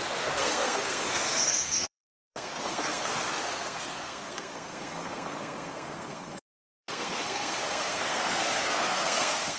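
Gentle surf washing on a sandy beach: a steady hiss of small waves that swells and eases slowly. The sound drops out completely twice, briefly.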